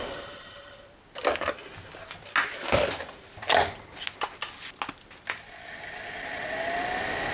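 A Mercedes W212 E-Class radial cabin blower motor, clamped in a vise, spinning down after its power is cut. Then a run of clicks and knocks as the fan unit is handled and a new one is set in the vise, the loudest about halfway through. The new blower then spins up with a rising whine and settles into a steady rush of air.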